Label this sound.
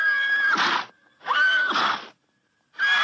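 cattle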